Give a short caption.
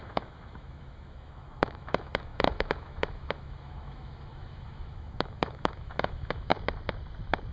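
Distant fireworks display.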